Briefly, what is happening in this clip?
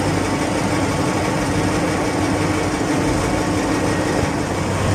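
Steady hum and whir of the machinery of a food-processing line for blanching, chilling and IQF freezing: conveyors, motors and fans running.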